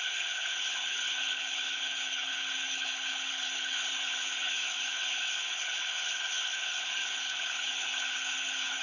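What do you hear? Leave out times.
Large home basketball crowd cheering without a break after a three-pointer, a steady wall of noise heard through a TV speaker.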